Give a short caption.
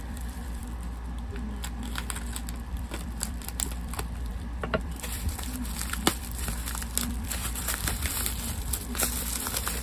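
Wrapping around a parcel being cut and torn open by hand: irregular crinkling and crackling with scattered sharp clicks, over a steady low hum.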